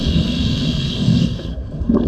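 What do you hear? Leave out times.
Scuba diver breathing through a regulator underwater.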